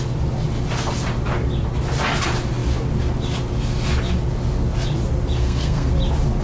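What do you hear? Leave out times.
Dry-erase marker squeaking and scratching on a whiteboard in short writing strokes.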